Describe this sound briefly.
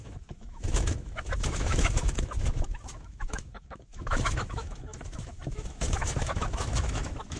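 A flock of red-brown laying hens clucking as they are caught and handled. Irregular bursts of wing flapping and scuffling come and go through it.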